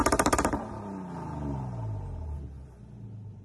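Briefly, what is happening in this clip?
2022 Toyota Tundra's twin-turbo V6 exhaust revved: the pitch climbs quickly and drops back.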